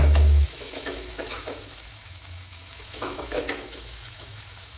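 Onion and spice masala frying in a kadhai over a gas flame: a steady sizzle, with a spatula scraping and stirring through it every now and then. A loud low rumble sits under the first moment and cuts off abruptly under a second in.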